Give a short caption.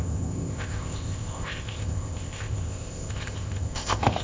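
Steady high-pitched insect chorus with a low background rumble and a few faint clicks.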